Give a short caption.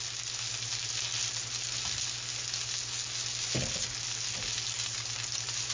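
Chive and squid pancakes sizzling in hot oil in a frying pan.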